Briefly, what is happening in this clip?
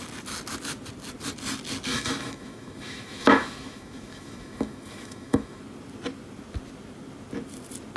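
Knife cutting a ripe mango on a plastic cutting board: a run of quick scraping strokes as the blade works through the fruit.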